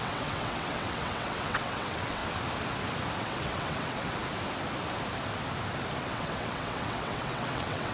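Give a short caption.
Heavy rain pouring steadily in a storm, falling on the platform, tracks and station roof.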